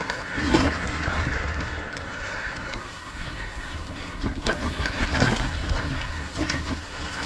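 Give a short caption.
E-mountain bike rolling downhill over a dirt forest singletrail: a steady low rumble of tyres and wind on the camera's microphone, with frequent knocks and rattles as the bike goes over bumps.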